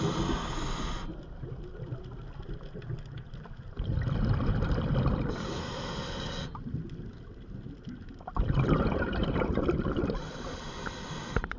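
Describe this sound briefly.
Scuba diver breathing through a regulator underwater.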